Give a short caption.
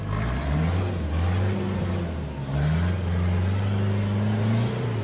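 Modified Toyota Hilux engine revving under load as the truck crawls up rock ledges on large mud tyres, the revs rising and falling and held high for most of the first two-thirds.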